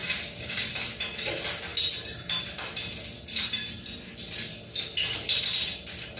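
A spatula scraping and tapping against a non-stick frying pan in a run of short, irregular strokes.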